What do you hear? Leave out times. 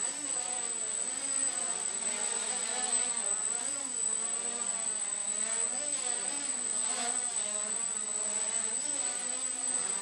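Micro quadcopter's four small 2900kv brushless motors spinning 5030 propellers, buzzing as it hovers and manoeuvres. The pitch keeps wavering up and down as the motor speeds change.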